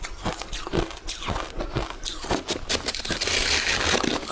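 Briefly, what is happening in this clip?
Close-miked crunching of shaved ice being bitten and chewed, many sharp crisp crunches in quick succession.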